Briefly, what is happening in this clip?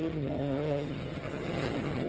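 KTM 125 SX single-cylinder two-stroke motocross engine under load, its pitch climbing and falling several times as the rider opens and shuts the throttle through the gears.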